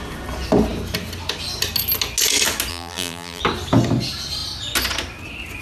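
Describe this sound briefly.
Scattered sharp clicks and knocks of hand tools, small screws and hard plastic blender parts being handled on a workbench as the motor is unscrewed from the blender's base.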